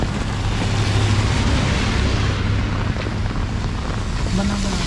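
Rain and traffic on a wet street: a steady hiss of rain and tyres on wet tarmac over a low engine hum from vehicles driving past. The hiss swells about two seconds in.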